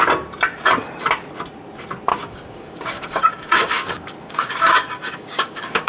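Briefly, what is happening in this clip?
Thin metal axle heat shield clinking, rattling and scraping against surrounding metal as it is worked free by hand, in irregular bursts.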